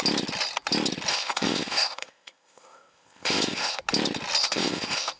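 Cheap off-brand two-stroke gas chainsaw being pull-started: the recoil starter cord is yanked four times in quick succession, then after a short pause three more times, with the throttle jammed part-open by a file. The engine cranks but does not keep running.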